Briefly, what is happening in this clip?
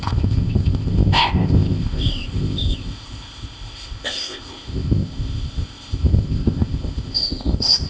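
A flock of domestic pigeons taking off in a mass of wingbeats, under a gusty wind rumble on the microphone.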